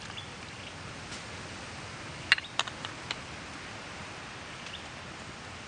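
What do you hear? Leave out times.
Wooden pestle striking in a wooden mortar while pounding chili and garlic.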